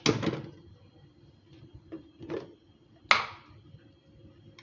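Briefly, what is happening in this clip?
Kitchen clatter: a blender jar being handled and a spoon knocking and scraping against the jar and a glass bowl, with about five sharp knocks and clinks spread out, some ringing briefly.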